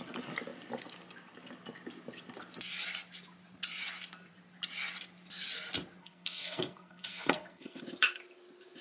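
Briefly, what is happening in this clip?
Glass jars clinking against a pot of water.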